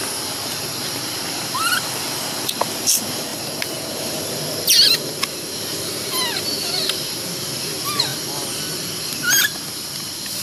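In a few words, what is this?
monkey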